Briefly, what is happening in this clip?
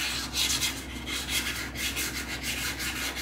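Chalk pastel rubbed back and forth across paper in quick scratchy strokes as the sky is colored in.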